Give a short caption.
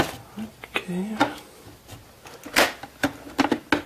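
Screwdriver work and plastic handling on a Xiaomi Mi robot vacuum being taken apart: scattered clicks and knocks, with two stretches of fine rattling as screws are turned out.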